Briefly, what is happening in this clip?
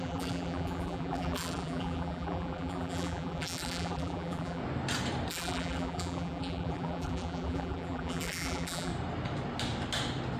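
Scattered clicks, taps and light knocks from a folding electric bike's parts and packaging being handled during assembly.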